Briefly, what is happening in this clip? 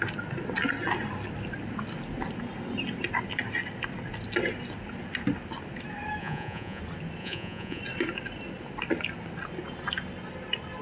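Eating sounds: chewing and wet mouth clicks, with the soft squish of fingers mixing rice on plates.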